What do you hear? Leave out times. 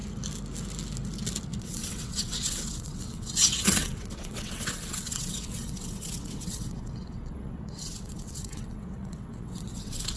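Faceted glass crystal beads on gold-tone metal links clinking and rattling against each other as the necklace strands are handled and shifted on a cloth, in irregular bursts with a few sharper clicks. A faint steady low hum lies underneath.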